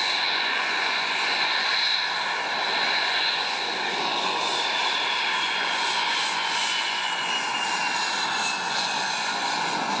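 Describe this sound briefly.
Saab JAS 39 Gripen's single jet engine whining as the fighter taxis on the road.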